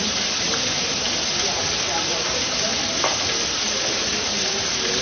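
Steady hissing rush of running water, with no distinct splashes or breaks.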